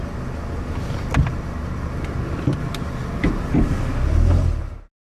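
Low steady rumble inside a car, with a few sharp clicks scattered through it and a low swell near the end, then the sound cuts off suddenly.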